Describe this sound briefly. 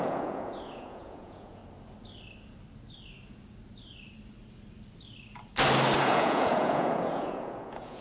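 AR-15 rifle firing .223 Remington 55-grain rounds.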